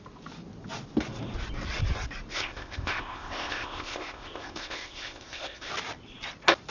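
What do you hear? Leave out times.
A sponge being wiped and rubbed over a wooden workbench top to spread a liquid finish.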